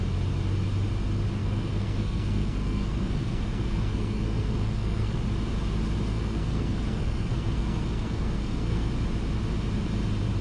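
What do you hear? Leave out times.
Cessna 172S's four-cylinder Lycoming engine and propeller running steadily in flight, heard inside the cockpit.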